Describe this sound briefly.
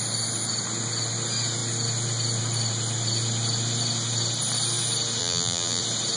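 Insects chirping steadily outdoors in a rapid, even pulse.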